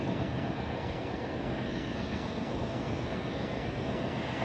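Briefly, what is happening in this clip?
Class 56 diesel locomotive with its Ruston-Paxman V16 engine, running under power as it hauls a train of box wagons. The steady engine sound grows louder as the train draws nearer.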